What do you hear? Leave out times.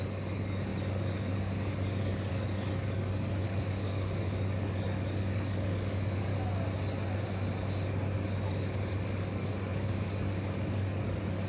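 A steady low hum with an even rushing noise over it and a faint high tone, unchanging throughout: a machine running continuously.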